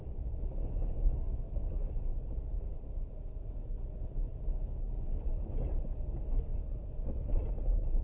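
Vehicle driving slowly on a dirt road, heard from inside the cabin: a steady low rumble of tyre and road noise with the engine beneath, and a few light knocks from the track in the second half.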